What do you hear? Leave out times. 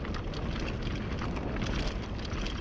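Wind buffeting the microphone of a mountain bike on a fast downhill run, a loud steady rumble. Many short clicks and rattles from the bike and its tyres over rough trail run through it.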